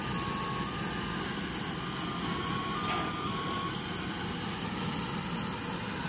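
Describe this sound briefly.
Boeing 747 freighter's jet engines running steadily with a high whine.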